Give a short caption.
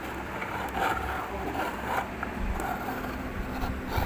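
Scraping, clicks and rattles from handling a wooden box crayon sharpener and its pull-out shavings drawer.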